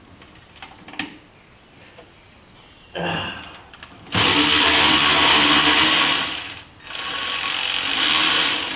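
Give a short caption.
Cordless power ratchet backing out a bolt.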